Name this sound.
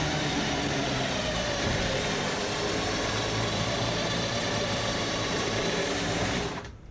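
motor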